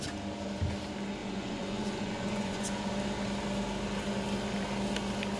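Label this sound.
dough mixer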